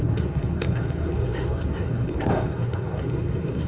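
Charcoal grill with faint, scattered crackling ticks over a steady low hum, and one sharp, loud knock about two and a half seconds in.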